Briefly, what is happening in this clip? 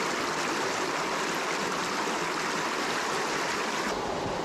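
Mountain brook running, a steady rush of flowing water.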